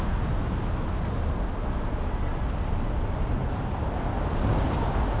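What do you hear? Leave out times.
Car driving on rain-wet city streets: steady road noise with a low rumble and the hiss of tyres on wet pavement, swelling now and then.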